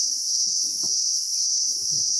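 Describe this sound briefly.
A loud, steady, shrill chorus of insects, pulsing slightly.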